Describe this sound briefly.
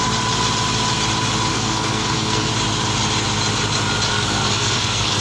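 Fiat 480 tractor's diesel engine running steadily.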